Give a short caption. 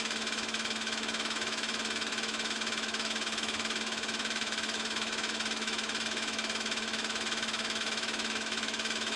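Film projector running during a home-movie transfer: a steady mechanical whir with a constant low hum.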